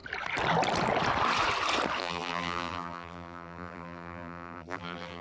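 A small ocean wave washing over a swimmer at the surface, water splashing right at the microphone: a loud rush that peaks about half a second in and dies away over the next two seconds, with a few sharp clicks.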